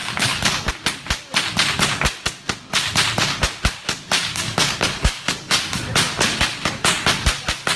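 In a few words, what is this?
whip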